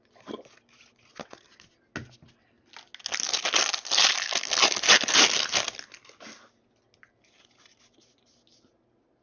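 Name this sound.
foil wrapper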